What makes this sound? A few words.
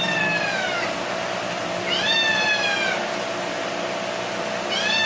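animal call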